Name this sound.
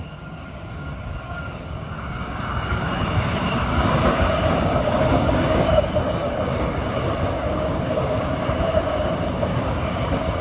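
train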